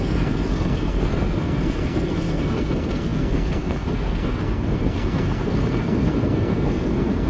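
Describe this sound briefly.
Passenger train running along the track, heard from on board: a steady rumble of the coach with the wheels clacking over rail joints.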